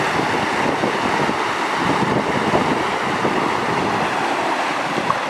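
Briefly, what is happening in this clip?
Stream water rushing over a small rocky cascade: a steady, loud rush of white water.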